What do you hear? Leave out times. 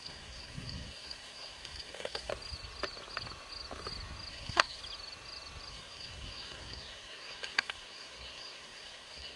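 An insect chirps steadily in a high, evenly repeated pulse.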